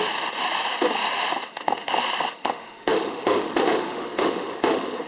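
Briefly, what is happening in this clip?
A 120-shot compound fireworks cake with 31 mm and 25 mm tubes firing in a rapid run of shots.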